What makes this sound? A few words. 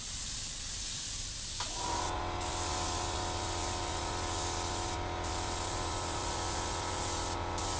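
spray gun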